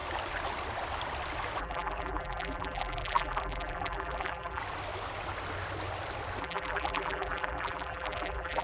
river Drava, Loka - river flow, walking
Starše, Slovenia, 28 September 2014, 13:10